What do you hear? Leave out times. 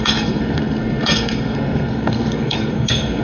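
A metal spoon clinks and scrapes against a plate in scattered sharp clicks.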